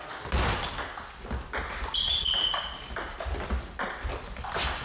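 Table tennis rally: the celluloid-type plastic ball clicking off the bats and bouncing on the table, some hits ringing with a sharp ping. A heavy thud about half a second in is the loudest sound.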